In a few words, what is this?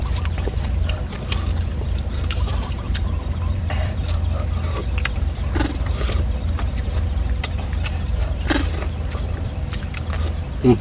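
animal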